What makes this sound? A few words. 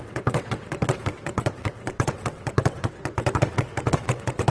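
speed bag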